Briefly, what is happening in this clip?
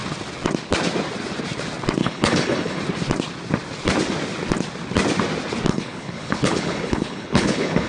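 25-shot firework cake firing shot after shot.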